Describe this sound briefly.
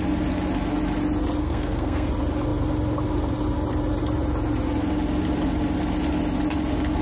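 Battered crappie fillets frying in hot peanut oil in a skillet, a steady sizzle and bubbling, with a low steady hum underneath.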